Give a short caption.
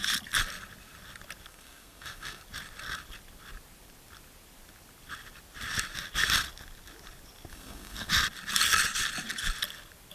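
Handling noise from a fishing camera's waterproof housing scraping and brushing against grass and a mat in about five short bursts, the longest near the two-thirds mark.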